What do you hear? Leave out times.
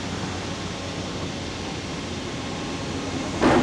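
Hitachi Zaxis 490 excavator running steadily under a constant hiss while breaking up concrete, with irregular knocks and crunches of concrete.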